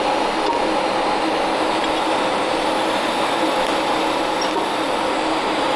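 Steady whirring hiss of a running machine, such as a fan or blower, with a few faint ticks.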